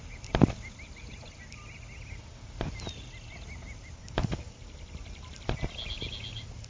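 Birds chirping in runs of quick, high, repeated notes, with a short fast rattling trill about six seconds in. Five sudden knocks or bumps stand out as the loudest sounds.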